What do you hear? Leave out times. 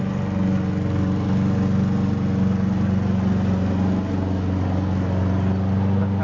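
Honda self-propelled walk-behind lawn mower's single-cylinder four-stroke engine running steadily while cutting grass, a loud, constant drone at one speed.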